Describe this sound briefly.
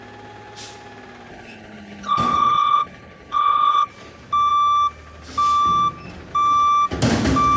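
Front-load garbage truck servicing a dumpster.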